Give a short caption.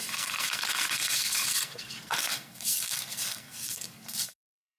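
Screen-protector packaging being handled and unpacked: cardboard and plastic rustling, with quick clicks and scrapes.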